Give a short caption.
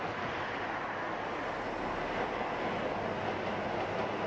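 KiYa E195 diesel rail-transport train crossing a steel girder bridge, its wheels running over the rails with a steady low engine note.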